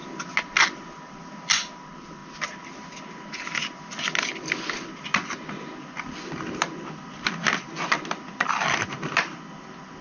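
Sharp plastic clicks and light handling rustle as the 3D-printed PLA shell pieces of a model are turned and snapped into place, the pieces held by magnets. There are about half a dozen clicks, scattered irregularly; the loudest come about half a second in, about one and a half seconds in and near the end.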